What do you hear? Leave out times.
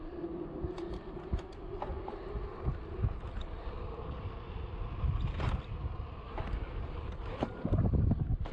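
Gios FRX downhill mountain bike rolling fast down an asphalt street: tyre roar and wind on the microphone.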